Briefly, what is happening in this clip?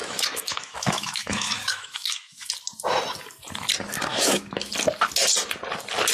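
Close-miked eating of noodles in a spicy chili broth: wet slurps and mouth sounds in quick repeated bursts.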